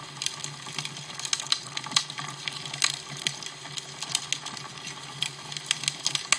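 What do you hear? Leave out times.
Fire crackling, with frequent small irregular pops over a steady hiss and a low hum.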